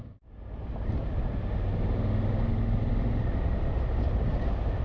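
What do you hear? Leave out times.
Honda Africa Twin's parallel-twin engine running under way, its note rising in steps as it pulls through the gears early on, over steady wind rush.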